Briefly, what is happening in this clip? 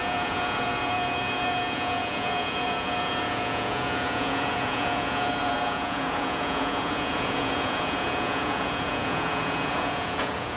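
Woodmaster four-spindle CNC copy shaper running: its high-speed cutter and sanding spindles whine in several steady tones over the noise of cutting and sanding wood.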